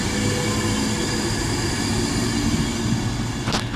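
Class 390 Pendolino electric train moving past, a steady rumble of wheels on rail with a hum and whine from its traction equipment. There is a single sharp knock about three seconds in as the last coach passes, and then the sound begins to fade.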